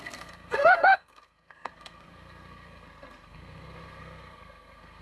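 A short spoken word about a second in. Then the Subaru four-wheel-drive off-road car runs faintly and steadily.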